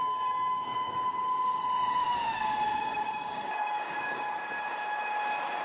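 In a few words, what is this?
passing train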